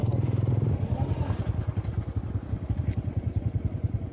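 A small engine running with a rapid, even putter, a little louder in the first second.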